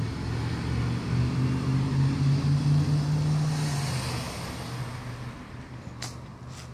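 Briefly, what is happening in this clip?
A motor vehicle driving by.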